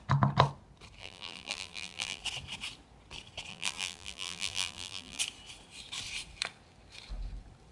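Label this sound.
nail wipe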